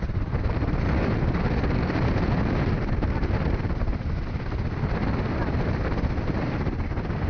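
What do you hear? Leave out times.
A vehicle driving along a dirt road.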